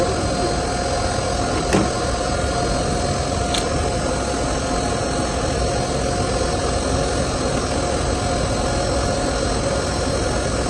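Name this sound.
juicer motor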